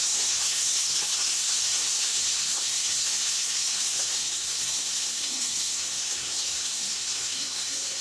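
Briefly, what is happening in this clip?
Small spice-coated fish frying in hot oil on an iron tawa: a steady high sizzle with a few light clicks, easing slowly.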